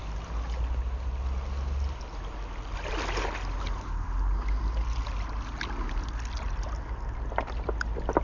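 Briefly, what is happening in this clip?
Wind on the microphone gives a steady low rumble.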